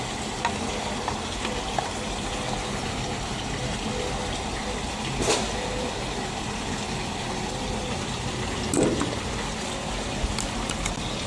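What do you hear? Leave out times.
Steady background hiss with a few scattered clicks and knocks as a Mamod model steam traction engine is handled on a wooden bench.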